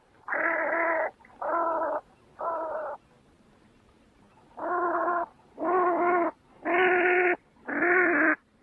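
Rosy-billed pochard (Netta peposaca) calling: a series of about nine short calls of steady pitch, each about half a second long, with a pause of a second and a half midway.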